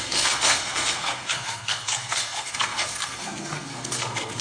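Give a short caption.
A giant panda crunching and chewing a raw carrot.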